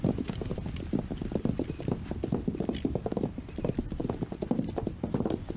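Horses' hooves pounding on the ground at a run: a fast, irregular patter of hoofbeats that grows louder in the second half.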